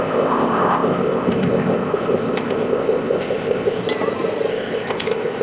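Light splashing of water and occasional small metal clicks as engine parts are washed by hand in a shallow pan, over a steady background hum.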